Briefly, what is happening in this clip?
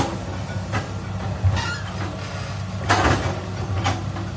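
Tracked hydraulic excavator's diesel engine running steadily as it digs a ditch, with scattered metallic clanks and knocks from the bucket and arm.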